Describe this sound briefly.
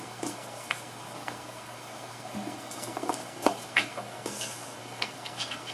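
Kittens' paws and claws lightly clicking and tapping on a tile floor as they bat at a piece of corn cob, in scattered irregular ticks.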